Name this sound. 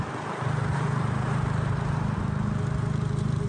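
lawn mower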